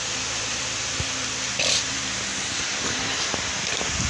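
Steady background hiss, with one short breathy burst about two seconds in and a few faint ticks near the end.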